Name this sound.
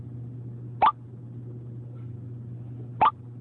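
phone notification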